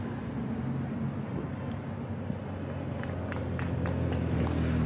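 Team cars of a race convoy driving past, a steady hum of engines and tyres on the road, then a motorcycle growing louder as it comes up and passes close near the end. Scattered sharp clicks sound over it.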